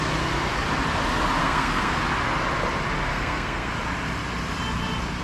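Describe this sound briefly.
Road traffic going by steadily, engines running.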